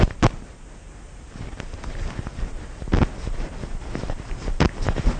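Irregular sharp knocks and rustling from a GoPro mounted on a cat as the cat moves about: the camera bumping and the cat stepping. Two knocks come close together at the start, then single ones about three and five seconds in.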